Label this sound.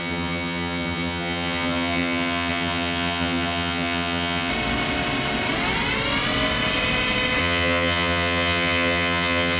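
lathe spindle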